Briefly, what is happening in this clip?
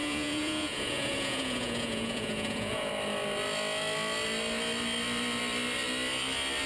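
Baby grand race car's engine at racing speed, heard from inside the cockpit: the revs climb along each straight and drop back into each turn, several times over.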